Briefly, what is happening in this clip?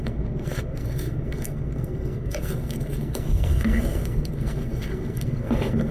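Needle-nose pliers gripping and tugging the heat-shrink wrap on a LiPo battery pack.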